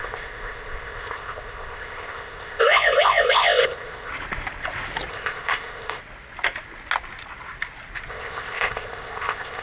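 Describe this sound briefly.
Underwater hockey play heard through an underwater camera.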